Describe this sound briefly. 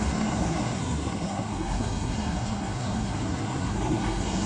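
Komatsu D155AX crawler bulldozer's diesel engine running steadily at idle.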